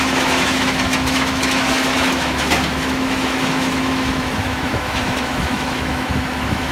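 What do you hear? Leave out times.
Diesel engine of a Schwing Stetter SLM 4000 self-loading concrete mixer running steadily while its loading bucket is worked.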